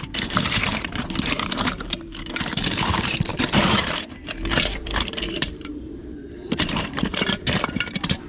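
Hard plastic action figures and loose toy parts clattering and rattling against each other as hands sift and push through a pile of them, in bursts with short pauses, quieter near the end.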